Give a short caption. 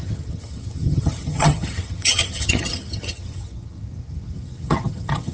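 Scattered sharp clicks and clinks of a metal screwdriver and hard plastic car-door trim being handled.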